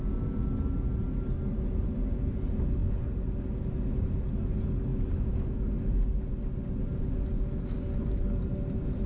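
Steady cabin rumble of an Airbus A321neo's Pratt & Whitney geared turbofan engines at low taxi thrust, heard from inside the cabin, with a steady low hum running through it.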